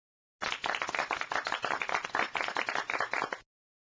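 Rapid clapping, a quick run of sharp claps that starts abruptly about half a second in and cuts off suddenly about three seconds later.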